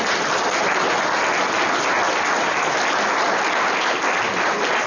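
An audience applauding, starting all at once and holding steady.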